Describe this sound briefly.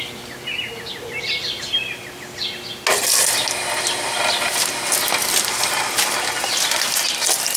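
Small birds chirping in the background.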